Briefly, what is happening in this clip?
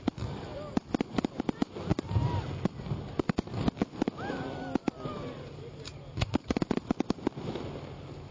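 Professional fireworks display heard close up.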